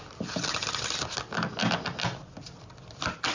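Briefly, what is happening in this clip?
A deck of oracle cards being shuffled by hand: rapid runs of crisp card clicks in about three bursts with short pauses between.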